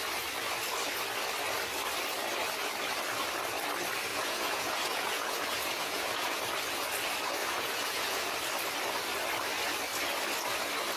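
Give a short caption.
Steady rain, a continuous hiss of falling drops with many fine ticks.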